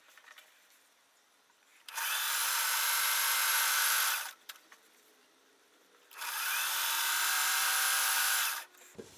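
Electric sewing machine running in two steady runs of about two and a half seconds each, with a short pause between: stitching two pairs of fabric strips together.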